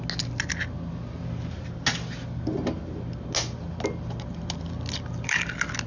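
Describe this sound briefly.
Eggs being cracked into a glass bowl, heard as scattered sharp clicks and taps of shell and glass.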